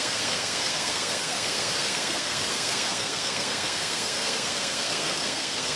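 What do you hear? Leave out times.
Minoo Falls, a tall waterfall plunging into its pool, making a steady, loud rush of falling water.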